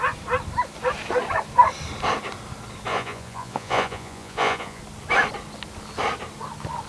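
English Pointer panting, with quick, irregular breaths.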